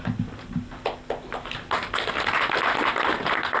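Audience clapping, starting about halfway through as scattered claps and thickening into applause.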